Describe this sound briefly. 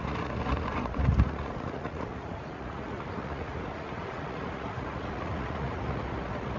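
Steady crackling hiss of a pot of rice boiling and steaming under its lid over a carbon-felt alcohol stove.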